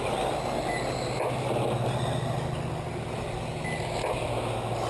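Radio-controlled dirt-oval modified cars running laps: a steady hum with a haze of noise, broken by three sharp knocks, one at the start, one about one and a half seconds in and one just after four seconds.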